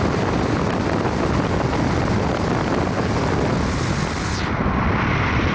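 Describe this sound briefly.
Loud rush of wind and road noise at highway speed, with a 2007 Harley-Davidson Street Bob's V-twin running alongside in the mix.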